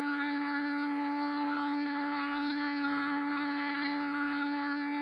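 A loud, long held tone at one steady pitch, with a stack of overtones over a light hiss, like a steam whistle.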